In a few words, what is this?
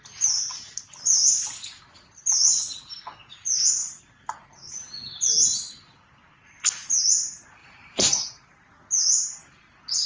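bird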